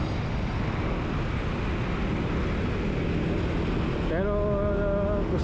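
Wind rushing over the microphone with the road and engine noise of a motor scooter riding through city traffic at about 30–45 km/h. Near the end a held, steady pitched tone sounds for about a second over the rush.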